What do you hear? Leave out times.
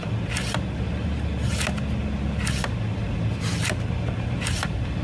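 A car running on the road: a steady low rumble.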